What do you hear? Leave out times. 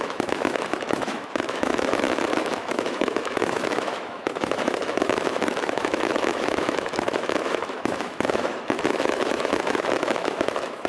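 Fireworks display: a dense, continuous barrage of rapid crackling bangs.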